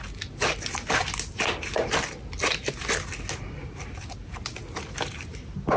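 Thick slime being stretched, folded and squeezed by hand, giving soft irregular crackles and squishes, with a louder, longer crackle shortly before the end.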